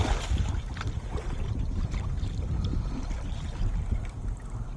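A sturgeon splashing at the surface beside a small boat in the first half second, then water sloshing along the hull under a low wind rumble on the microphone.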